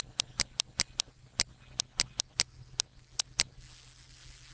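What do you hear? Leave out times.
Computer mouse clicking many times, sharp single clicks coming irregularly and in quick runs, over a faint steady low hum.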